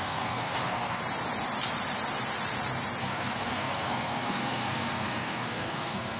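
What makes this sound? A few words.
insects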